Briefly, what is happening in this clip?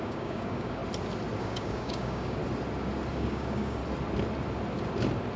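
A car driving slowly, heard from inside the cabin: a steady low engine and tyre rumble with a few faint clicks.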